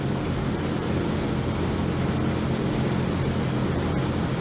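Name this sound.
engine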